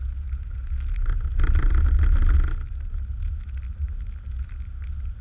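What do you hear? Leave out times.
Pickup plow truck running as it works the lot, heard as a steady low rumble mixed with wind on the microphone.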